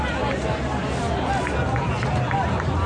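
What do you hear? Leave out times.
Background chatter of many people's voices at once.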